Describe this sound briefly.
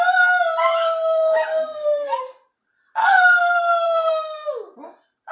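A small dog and a woman howling together: two long howls that each slide slowly down in pitch.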